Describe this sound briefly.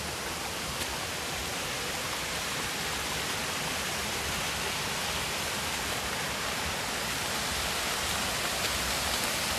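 Steady rush of a mountain stream flowing over rocks.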